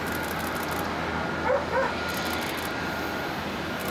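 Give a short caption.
Steady rumble of a Boeing 787-8 airliner's jet engines as it comes in and lands.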